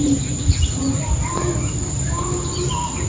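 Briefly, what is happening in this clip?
Insects trilling steadily in a high-pitched chorus, with a few faint bird chirps over it.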